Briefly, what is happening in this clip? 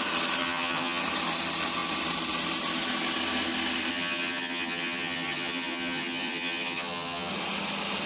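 A motor-driven machine running steadily with a constant hum.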